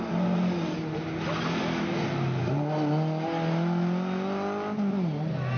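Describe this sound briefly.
A Lada rally car's four-cylinder engine revving hard as it is driven through a tight stage.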